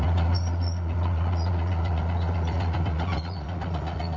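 Komatsu crawler bulldozer's diesel engine running steadily as the machine travels, with the steel tracks clanking and clicking throughout. The engine note drops slightly about half a second in.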